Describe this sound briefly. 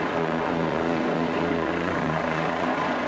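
Helicopter hovering overhead on a long-line sling load, its rotor and turbine running with a steady, loud, unbroken noise.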